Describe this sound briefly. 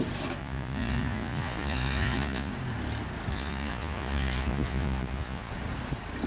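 Jeep Wrangler's engine revving up and dropping back again and again as the Jeep crawls over boulders, its pitch rising and falling with each push of the throttle.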